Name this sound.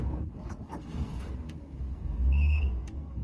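boat engine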